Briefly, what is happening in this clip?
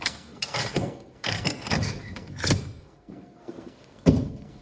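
Irregular thuds, knocks and clattering from loading work in a truck's box trailer, as a pallet jack and crates are shifted over the trailer floor, with a few heavier thuds in among the rattling.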